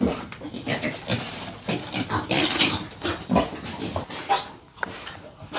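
Wild boars grunting in a series of short, irregular grunts.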